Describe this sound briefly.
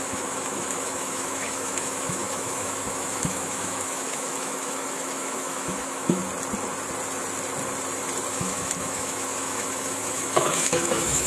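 Chopped long beans and carrot sizzling in hot oil in a steel pan, a steady hiss, with occasional light scrapes and taps of a wooden spatula stirring them.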